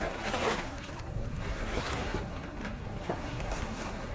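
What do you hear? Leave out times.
Water washing and splashing along the hulls of a sailing catamaran under way in light wind, with a low rumble of wind on the microphone.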